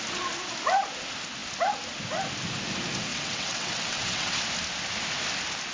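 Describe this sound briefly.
Steady heavy rain falling on the yard.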